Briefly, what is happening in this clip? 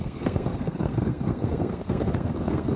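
Electric RC helicopter (Align T-REX 550E) flying, its motor and rotor giving a steady high whine, under heavy wind rumble buffeting the microphone in 15–20 mph gusts.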